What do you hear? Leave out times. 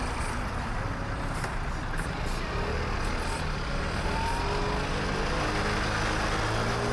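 Mondial Wing 50cc scooter engine running while riding in city traffic.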